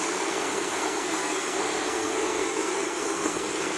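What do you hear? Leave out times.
Airbus A350-1000's Rolls-Royce Trent XWB turbofan engines running at idle as the aircraft taxis in close by: a steady, loud rushing whine.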